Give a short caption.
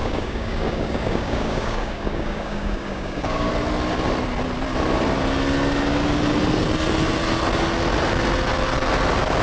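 KTM Duke 200 single-cylinder motorcycle engine running under way, with wind rushing over the helmet microphone.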